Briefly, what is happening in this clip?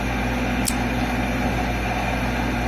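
Steady low hum and hiss of background room noise.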